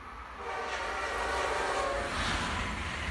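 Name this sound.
train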